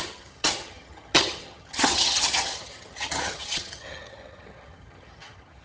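Hurried footsteps on a wooden staircase: a run of sharp knocks with a longer scuffing burst about two seconds in, then fading away.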